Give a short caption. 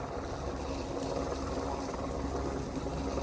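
Large diesel engine running steadily with a low, throbbing hum, the sound of heavy apparatus working at the fire scene.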